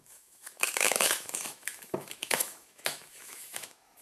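Protective wrap on a rack-mount cable modem rustling and crinkling as it is handled and worked loose. It comes in irregular bursts, loudest about a second in, after a sharp knock at the very start.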